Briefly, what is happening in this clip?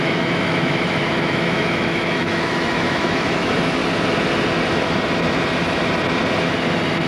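Helicopter engine and rotor drone, steady throughout with several constant hum tones over a broad noise, picked up by a camcorder on board.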